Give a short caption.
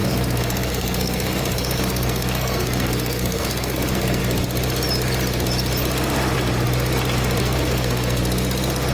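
Gray farm tractor's engine running steadily while pulling a plow through the paddock, heard from the driver's seat.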